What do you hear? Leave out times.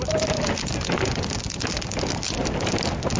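Fire of burning painted canvases crackling and popping densely.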